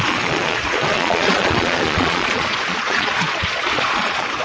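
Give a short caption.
Seawater washing and lapping at the shore, a steady wash of noise that slowly grows louder.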